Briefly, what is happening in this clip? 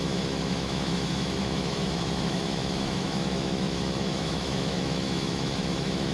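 Beechcraft King Air 350's twin PT6A turboprop engines running at ground idle with propellers turning.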